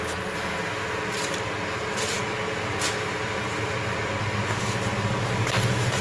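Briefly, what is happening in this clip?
Steady low background hum with a few faint clicks.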